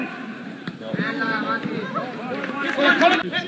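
Several men's voices calling and shouting, loudest a little after two and a half seconds in.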